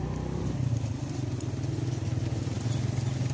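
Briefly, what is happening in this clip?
Motorcycle engine running steadily as the bike rides along, heard from on the bike.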